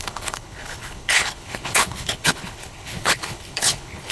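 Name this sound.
knocks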